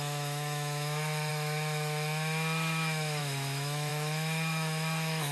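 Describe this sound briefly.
Chainsaw on an Alaskan chainsaw mill ripping lengthwise through a log at full throttle, a steady high engine note whose pitch dips briefly several times.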